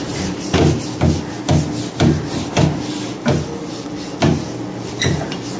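Sponge scrubbing the greasy glass panel of a kitchen chimney hood with cleaner: repeated short rubbing strokes, about two a second at first, coming more slowly near the end.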